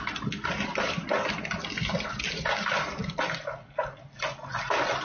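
A debris flow of mud, water and boulders moving downslope: rushing, sloshing water with frequent irregular knocks and clacks of rocks tumbling against each other.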